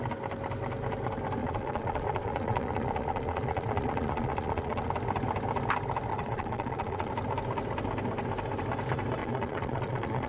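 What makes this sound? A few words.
meat grinder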